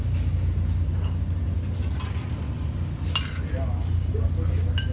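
Steady low hum of a commercial kitchen, with two sharp metallic clinks of utensils or pans, one about three seconds in and one near the end.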